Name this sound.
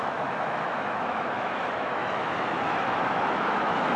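ambient noise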